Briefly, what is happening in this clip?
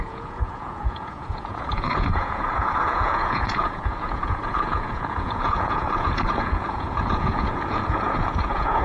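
Off-road scooter riding over a grid-paver and dirt trail.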